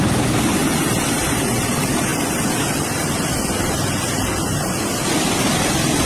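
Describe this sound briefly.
Bell Boeing V-22 Osprey tiltrotor running on deck in helicopter mode: its two turboshaft engines and proprotors make a loud, steady rotor and turbine noise.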